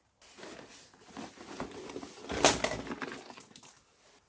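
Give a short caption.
A short burst of hiss.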